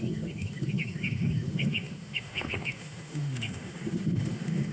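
Birds chirping: a quick series of short, high calls through the first three seconds and one more call later, over a low rumble.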